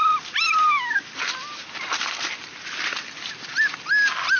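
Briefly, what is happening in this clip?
Young puppies whimpering.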